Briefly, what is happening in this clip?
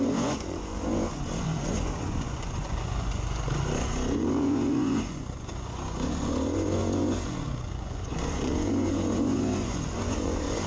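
KTM enduro motorcycle engine, heard from the rider's seat, revving up and down again and again as the throttle is worked and gears change on a rough dirt trail.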